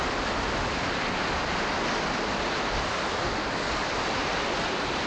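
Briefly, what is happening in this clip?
Whitewater rapids rushing and churning steadily around a solo canoe running through them, with wind rumbling on the microphone.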